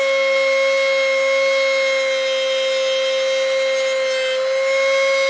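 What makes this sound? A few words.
hair trimmer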